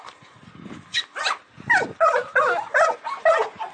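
Dog yelping and whining in a quick run of short calls, about two to three a second, starting a second in.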